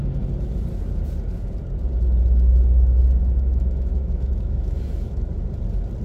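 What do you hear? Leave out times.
Steady low rumble of a car and the traffic around it, heard from inside the cabin while waiting in traffic.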